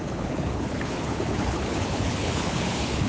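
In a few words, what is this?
ocean waves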